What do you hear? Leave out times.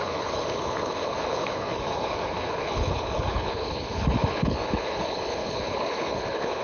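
Gas camping stove burner running with a steady rushing sound under a pot of simmering water.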